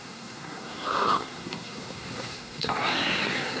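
A man taking a short sip from a mug, heard as a brief slurp about a second in. A single click follows near the three-second mark, then a breathy noise just before he speaks again.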